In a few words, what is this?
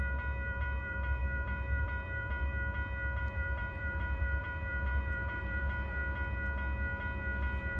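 locomotive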